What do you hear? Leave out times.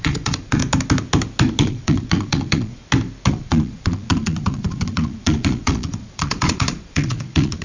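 Typing on an HP EliteBook 840 G5 laptop keyboard.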